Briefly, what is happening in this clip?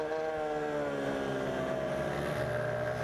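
Onboard sound of a mini road-racing motorcycle's engine at race pace.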